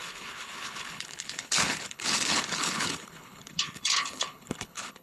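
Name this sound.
packet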